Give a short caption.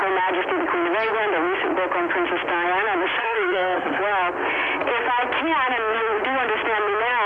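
A voice coming over a faulty satellite audio link from a remote correspondent, warbling and garbled without a pause. Nothing above a narrow band of pitch gets through.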